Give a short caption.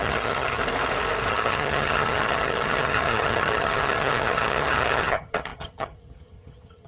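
Embroidery sewing machine stitching a patch onto fabric, run in stretches.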